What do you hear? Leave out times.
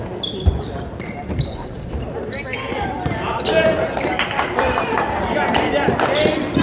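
A basketball bouncing on a hardwood gym floor during live play, its repeated sharp knocks echoing in a large hall, amid steady talk and calls from players and spectators.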